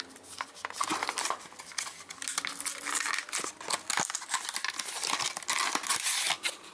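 Retail packaging of a RAM kit being opened by hand: a cardboard box and sleeve slid off, then a clear plastic clamshell handled and pried at, giving a run of crinkling, rustling and sharp plastic clicks.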